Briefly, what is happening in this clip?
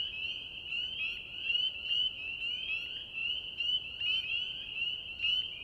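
Chorus of spring peepers: many frogs calling at once, a dense, unbroken stream of short, high, upward-sliding peeps that overlap into a jingling sound.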